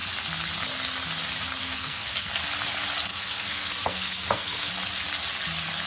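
Raw chicken breast strips sizzling in hot olive oil in a wok, a steady frying hiss, with two light knocks a little past halfway.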